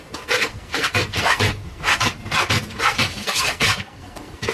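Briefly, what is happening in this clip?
Sliding screen door frame being handled and shifted.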